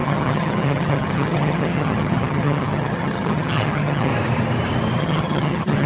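Steady low outdoor background hum, with a few faint irregular clicks of a 10 mm wrench working a front-bumper bolt loose.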